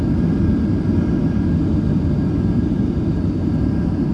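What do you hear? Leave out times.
Cabin noise of a Boeing 737-700 landing.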